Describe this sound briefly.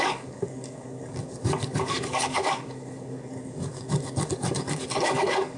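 Knife and fork cutting into a piece of cooked meat, the blade scraping against the surface beneath in several separate bursts, over a faint steady low hum.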